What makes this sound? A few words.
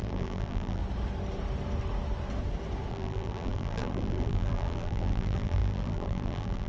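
electric train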